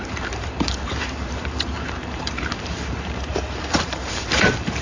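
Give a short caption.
Footsteps and handling knocks as someone walks and steps up onto a camper's diamond-plate step.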